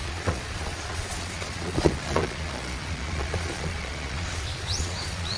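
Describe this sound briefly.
Folding egg-crate foam sleeping pads being unfolded and laid out on a van's cargo floor: soft rustling with a few light knocks.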